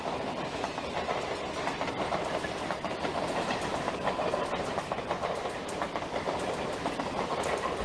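Western Railway Mumbai suburban local train running past a platform: a steady, loud rush of wheel and carriage noise with many sharp clicks throughout.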